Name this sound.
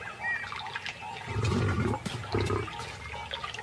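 lion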